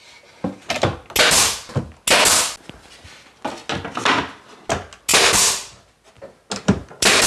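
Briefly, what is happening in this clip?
Pneumatic staple gun firing staples through thin wood filler strips into cabinet tops: about six loud sharp shots at uneven intervals, with a few lighter knocks between.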